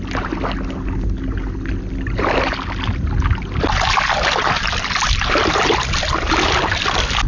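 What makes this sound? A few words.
water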